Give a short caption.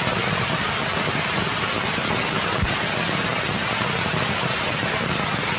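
Steady rain falling on forest foliage: an even, continuous hiss that does not let up.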